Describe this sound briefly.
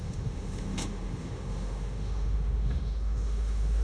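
Low rumble of a car's engine and tyres, heard from inside the moving car's cabin.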